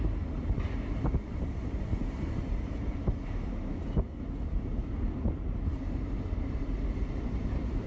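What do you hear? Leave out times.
City street traffic and low road rumble heard from a moving e-bike.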